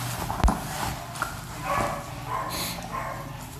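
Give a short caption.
A terrier gnawing a bone-shaped chew toy, its teeth clicking and knocking irregularly on the hard toy.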